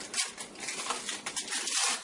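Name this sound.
plastic wrapper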